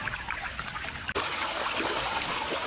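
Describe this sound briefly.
Water spilling and trickling over the stone ledges of a small built waterfall into a pond, a steady splashing rush. Its sound shifts abruptly a couple of times, growing fuller and more even in the last part.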